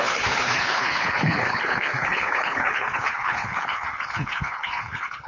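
Audience applauding, the clapping dying away near the end.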